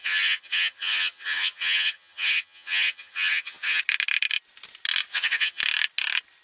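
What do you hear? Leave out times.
Small tacking hammer peening over the tabs that grip a snowmobile seat cover.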